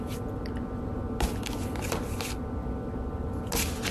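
Tarot cards being handled: a few short, soft clicks of the cards, the sharpest near the end, over quiet room tone.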